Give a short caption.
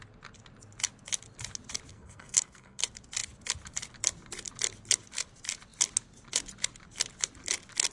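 Plastic 3x3 Rubik's cube being turned quickly by hand while being solved: rapid runs of sharp clicks as the layers snap round. The clicks come in spurts, with short pauses between them.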